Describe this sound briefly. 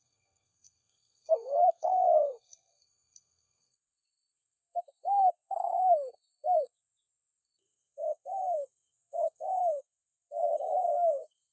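Spotted dove (tekukur) cooing.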